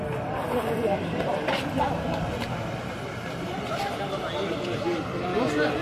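Busy street ambience: indistinct voices of passers-by and a general outdoor bustle, with no single loud event.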